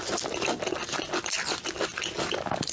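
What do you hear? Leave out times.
Close-miked biting and chewing of a wafer-topped sponge cake, crunching with many short crackly clicks and a few louder bites.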